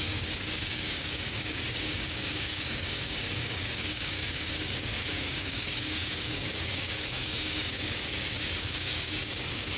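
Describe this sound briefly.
Gravity-feed spray gun hissing steadily as compressed air atomises paint onto a car door.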